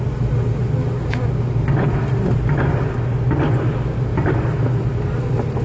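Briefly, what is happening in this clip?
Honeybee colony humming steadily inside the hive, a low, even drone of many bees, with scattered light ticks as bees bump and crawl on the camera.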